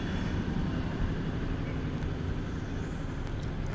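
Steady low background rumble with a faint hiss; no distinct sound stands out.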